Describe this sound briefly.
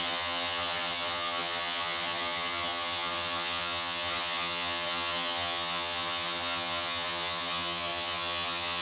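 Steady rushing hiss of airflow over an onboard camera on a flexwing microlight trike in flight, with a faint drone of its engine underneath.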